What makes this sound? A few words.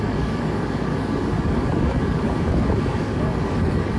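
engine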